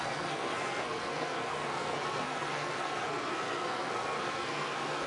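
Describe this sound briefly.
Steady drone of running plant machinery, pumps and boiler equipment: a broad rushing noise with a high whine and a low hum held over it.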